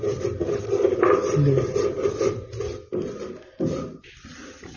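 Stone roller (batta) grating back and forth on a flat stone grinding slab (sil), coarsely crushing fennel seeds. The grinding stops about three seconds in.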